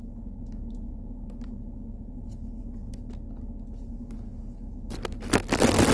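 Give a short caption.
Muffled, steady low rumble of a car's air conditioning and engine inside the cabin, picked up by the camera microphone, with a few faint clicks.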